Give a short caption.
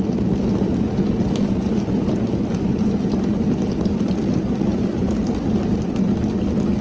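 Steady rain drumming on a car's windscreen and roof, heard from inside the car: a dense, even patter with scattered individual drop ticks.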